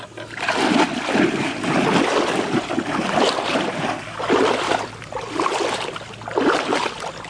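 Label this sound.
water splashing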